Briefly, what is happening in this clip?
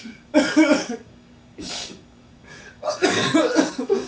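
A man sobbing: short breathy, cough-like sobs and gasps.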